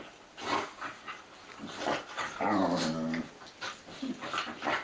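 Two dogs play-fighting with open mouths: short huffing breaths and play growls, with one long grumble that drops in pitch about halfway through.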